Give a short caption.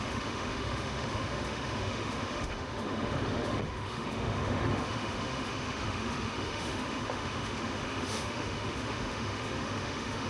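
Steady rushing noise throughout, with a few light sharp knocks, likely a wooden spoon against the steel pot, as cream is stirred into the sauce.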